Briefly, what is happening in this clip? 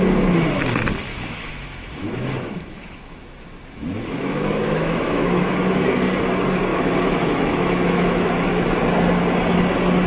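Personal watercraft engine running hard to drive a flyboard's water jets, a steady drone mixed with rushing water.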